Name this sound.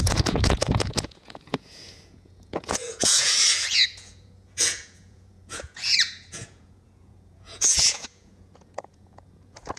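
parrot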